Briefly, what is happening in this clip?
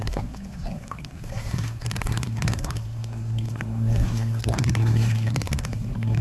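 Water splashing and dribbling as a songbird bathes in a birdbath.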